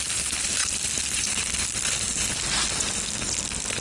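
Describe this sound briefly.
Butter sizzling in a small metal pan over a wood campfire, a steady frying hiss.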